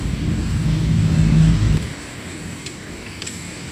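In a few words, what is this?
vehicle engine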